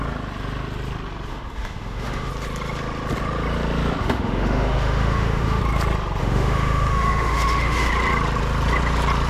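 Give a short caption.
TVS Scooty Pep scooter's small single-cylinder engine running as it is ridden over a dirt track, its sound rising and falling with the throttle. A wavering high tone comes and goes a few times over the engine.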